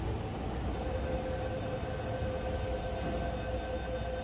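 Metro train standing at an underground platform, its steady rumble joined from about a second in by a steady door-closing warning tone as the doors shut.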